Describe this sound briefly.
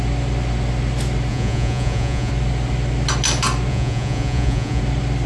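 Scattered metal clinks and clanks of a stainless V-band clamp being fitted by hand onto a turbocharger's compressor outlet flange, over a steady low hum.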